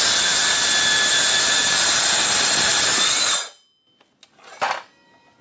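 Metabo cordless metal-cutting circular saw (cold saw) running steadily as it cuts through 12 mm steel plate, with a high-pitched whine over the cutting noise. It stops abruptly about three and a half seconds in. A single knock follows about a second later.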